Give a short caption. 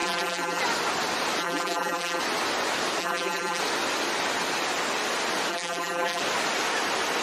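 Heavy rain pouring off market awnings into flowing floodwater: a steady, even rush of water.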